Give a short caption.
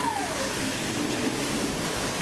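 CNC lathe thread-whirling (cyclone milling) a long threaded shaft under flood coolant: a steady spraying hiss of coolant over a low machine hum.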